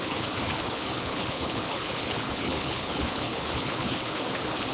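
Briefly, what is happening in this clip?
Steady rain falling.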